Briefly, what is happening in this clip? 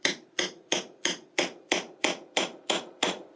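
Steady light hammer taps on a punch, driving a motor bushing into the housing of a Singer 201-2 potted sewing-machine motor.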